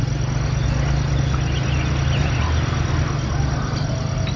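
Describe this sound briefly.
Outdoor ambience: insects chirping faintly in scattered short calls over a steady low hum.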